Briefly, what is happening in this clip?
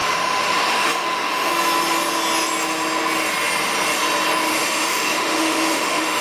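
Benchtop table saw running and cutting cedar boards: a steady motor whine with rough cutting noise over it.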